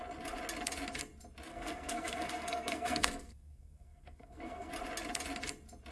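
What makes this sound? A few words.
machine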